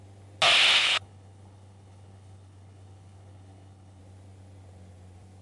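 A short burst of radio static, about half a second long, about half a second in, over a steady low hum on the aircraft's intercom and radio audio line.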